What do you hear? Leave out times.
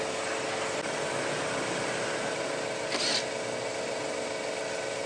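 A power tool running steadily at a constant pitch.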